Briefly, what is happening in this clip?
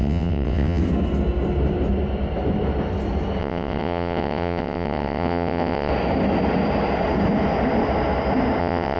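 Running sound inside a Keisei 3100-series electric train car with Toyo Denki hybrid SiC-VVVF drive: a steady low rumble of wheels on rail, and over it a thin high whine from the drive that rises slowly in pitch as the train gathers speed.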